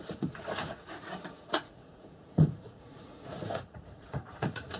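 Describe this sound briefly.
Irregular metallic clinks and knocks as steel knife blades are handled and set down against metal.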